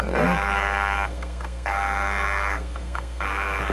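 Stepper motor whining in three separate bursts of about a second each as it indexes the shaft a quarter turn per press of the run button.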